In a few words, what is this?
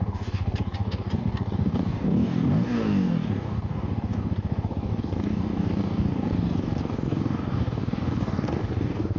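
quad engine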